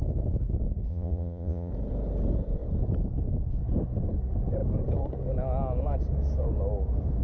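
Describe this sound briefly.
Pontoon boat's outboard motor running steadily underway, a constant low rumble heard alongside wind on the microphone.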